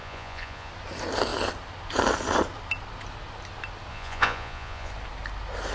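Spicy noodles being slurped: two short noisy slurps in quick succession about a second in, another near the end, and a single sharp click of a utensil on a dish in between.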